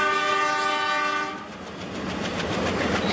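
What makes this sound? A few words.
train horn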